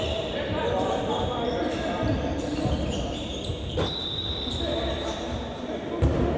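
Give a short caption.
A handball bouncing on a hardwood sports-hall floor amid players' shouts and calls, with the reverberation of a large indoor hall.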